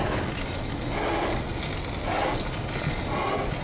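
NY strip steak sizzling in a hot Lodge cast iron pan, the sizzle swelling and fading about once a second.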